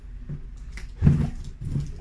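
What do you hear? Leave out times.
Cardboard box being opened and rummaged by hand: irregular scrapes, rustles and knocks of cardboard flaps and packing being handled.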